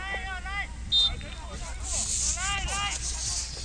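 Distant shouting voices of players on the pitch, two short bursts of calls, over a steady low rumble from the outdoor microphone. A brief high chirp sounds about a second in.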